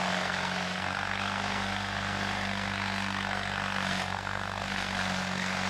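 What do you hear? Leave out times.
Tractor engine under load driving a Loftness Timber Ax Extreme PTO brush shredder, its rotor mulching standing brush: a steady engine drone under a rushing, crackling noise of material being shredded, the pitch and load shifting a little as it pushes into the brush.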